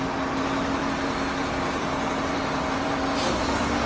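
Kato rough-terrain crane running steadily during a lift, its engine and hydraulics giving a steady drone with a held tone that ends about three seconds in.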